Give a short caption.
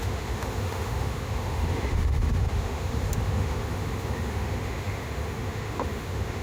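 Honeybees buzzing around an open hive super while a metal hive tool works at the frames.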